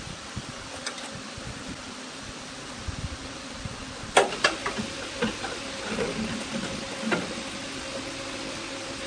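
A sharp metallic clank about four seconds in, then a few lighter metal clicks, as a hand tool works against the steel jointer table of the woodworking machine. A steady faint hum runs underneath.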